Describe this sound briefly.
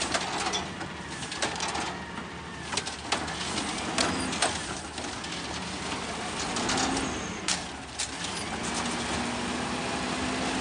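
Automated side-loader garbage truck's natural-gas engine revving up and down as its hydraulic arm lifts and tips wheeled trash bins into the hopper, with clanks and knocks of the bins and falling trash.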